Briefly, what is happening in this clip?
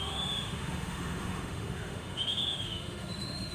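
Steady low rumble of car and road noise heard from inside a car in traffic.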